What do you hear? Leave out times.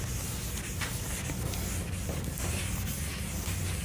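Chalkboard eraser rubbing across a blackboard, wiping off chalk writing, with a few light knocks against the board, over a steady low room hum.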